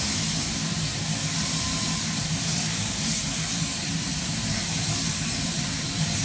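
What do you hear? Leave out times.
Electric sheep-shearing handpiece on an overhead drive running steadily as it cuts through the fleece: an even mechanical hum with a high hiss.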